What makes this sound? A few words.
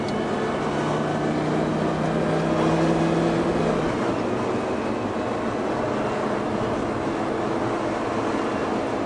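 car engine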